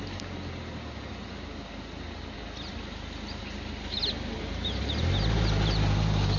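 Vehicle engine running with a low hum that grows much louder a little after four and a half seconds in. A bird chirps in short repeated calls over it during the second half.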